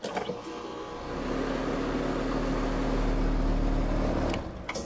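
Outdoor air-conditioner condensing unit starting across the line, with no soft-start kit: a couple of clicks, then the compressor and fan hum, building steadily, and cut off about four and a half seconds in, winding down. The compressor draws about 60 A of inrush current on this start, on a unit that has been blowing fuses on startup.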